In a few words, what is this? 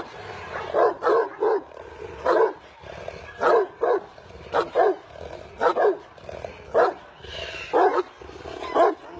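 dog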